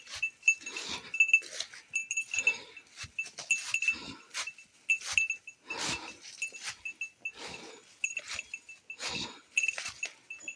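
A hiker's steps and breathing on a mountain trail, a noisy rustle about once a second, with a small bell tinkling over and over in between.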